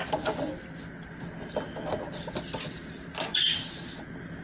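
Paper card being handled and positioned on a paper trimmer: faint rustling and light taps, with a brief scrape a little after three seconds in.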